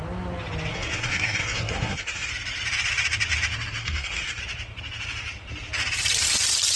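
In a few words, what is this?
stream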